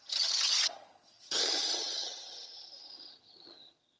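A loud, short clatter of wooden toy train pieces crashing, then a sudden hissing rustle that slowly fades over about two seconds.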